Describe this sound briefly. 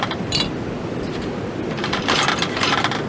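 Seasoning rattling in a small handheld shaker as it is shaken over flatbread dough, in two spells of quick rattling shakes.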